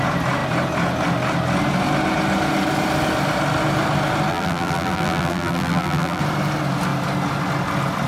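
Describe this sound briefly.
Kalmar DC 10-600 ten-tonne diesel forklift's engine running steadily as it drives.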